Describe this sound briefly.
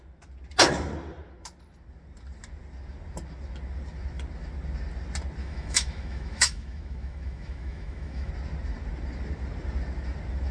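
Walther PDP Pro SD full-size 9mm pistol firing 115-grain CCI Blazer Brass: single shots at a steady, unhurried pace, about twenty in all, each ringing off the walls of an indoor range.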